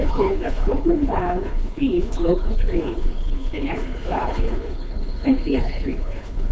Soundscapes > Urban
New York Subway C Line
Subway Announcement and movement in New York.
Announcement, NewYork, Underground